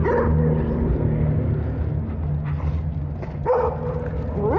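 A dog barking and whining in a few separate calls: a short one about half a second in, a sharp bark with a held whine about three and a half seconds in, which is the loudest, and a run of whines near the end, over a steady low hum.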